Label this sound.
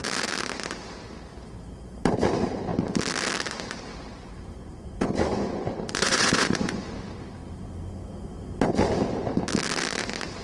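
firework cake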